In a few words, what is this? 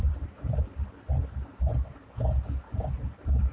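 scissors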